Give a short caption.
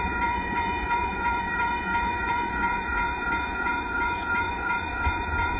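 Railroad crossing warning bell ringing in a rapid, even pattern over the low rumble of a loaded freight train of rock hopper cars rolling through the crossing.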